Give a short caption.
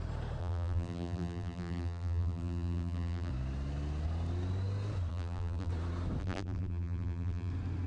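Honda CB650R's inline-four engine running under way.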